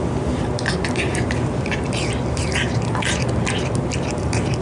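A cat's mouth making small, irregular wet clicks and smacks as it works at a pill held in its mouth with its jaw held shut. A steady low hum runs underneath.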